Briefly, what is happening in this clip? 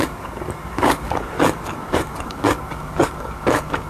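Close-miked ASMR eating sounds of someone chewing crunchy kimchi.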